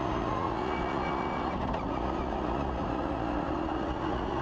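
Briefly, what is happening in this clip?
Off-road rally car's engine running hard on a special stage.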